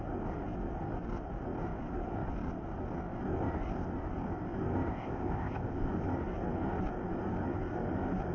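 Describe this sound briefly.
A dense, churning noise drone from a dark-ambient recording: a loud, steady rumble with most of its weight deep down, swelling and ebbing without a break.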